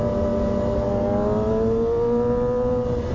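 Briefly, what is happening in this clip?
A high-revving vehicle engine running steadily.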